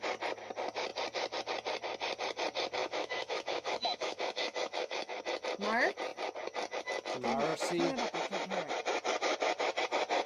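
Spirit box, a handheld radio rapidly sweeping through stations, putting out choppy static in quick, even bursts about nine times a second. A brief snatch of a radio voice breaks through about seven to eight seconds in, which the investigators caption as a possible spirit saying "Mark" or "Marcy".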